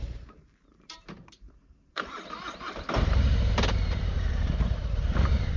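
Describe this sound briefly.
Harley-Davidson Ultra Limited's V-twin engine running at low revs as the touring motorcycle rides slowly by close at hand.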